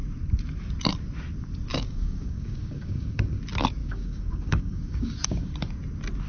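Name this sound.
fish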